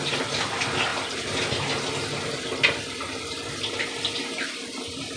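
Pot of beef and vegetable soup boiling: a faint, steady bubbling with scattered small pops, one a little louder about two and a half seconds in.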